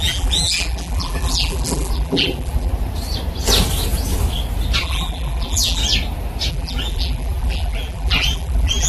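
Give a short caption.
Small songbirds chirping faintly in many short, high calls through the whole stretch, with a few sharp clicks among them.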